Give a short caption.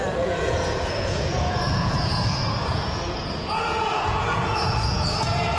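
Basketball bouncing and dribbling on a hardwood gym floor during play, with indistinct shouts from players and onlookers, echoing in a large gymnasium.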